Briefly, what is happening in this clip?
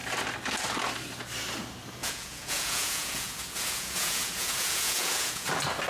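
Empty aluminium drink cans and other table clutter clinking and clattering as they are picked up and tossed aside, in irregular knocks.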